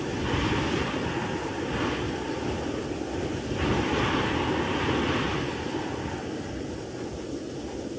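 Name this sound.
roaring noise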